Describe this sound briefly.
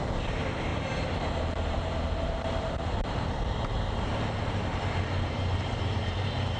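A motorcycle ridden at speed, heard from the rider's own camera.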